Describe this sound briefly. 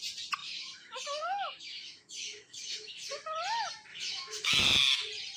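Rose-ringed (Indian ringneck) parakeets calling.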